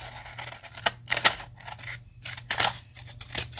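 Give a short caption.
Scissors cutting paper: irregular sharp snips through printed cardstock and old book-page strips, some close together and some with pauses between. A low steady hum runs underneath.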